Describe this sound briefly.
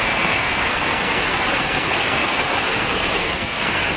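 Strong steady wind rushing over the microphone of a camera mounted on a moving car, mixed with road noise.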